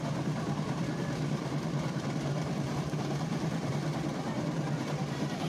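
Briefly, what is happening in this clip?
An engine running steadily with a low drone, amid a steady rushing noise.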